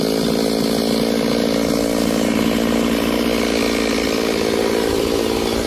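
Stihl chainsaw running steadily at high revs under load, cutting through a large mahogany log.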